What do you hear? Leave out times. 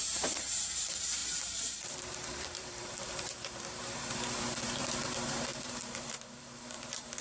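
Kitchen work sounds: utensils and dishes clicking and tapping irregularly over a steady hiss.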